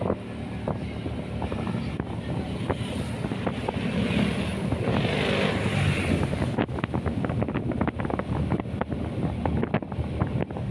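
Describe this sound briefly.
Motorcycle engine running while riding at road speed, with wind buffeting the microphone.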